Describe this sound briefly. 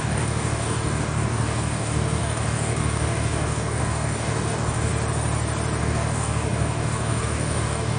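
Scrap car shell baler's hydraulic power unit running with a steady low drone as its grab arm works.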